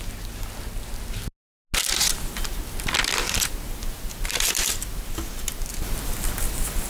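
Squares of baking paper being laid one by one on a metal baking tray: three short papery swishes, about two, three and a half and five seconds in, then fainter rustling.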